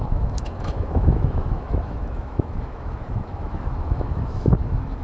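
Wind rushing over an action camera's microphone during a road bike ride, over a steady low rumble, with irregular short knocks scattered through.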